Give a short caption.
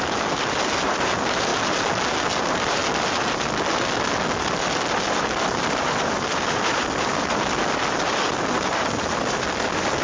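Wind rushing over the microphone, with the steady running noise of a steam-hauled train at speed, heard from beside the locomotive.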